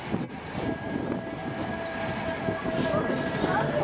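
Passenger train running along a station platform, with a steady whine from about a second in.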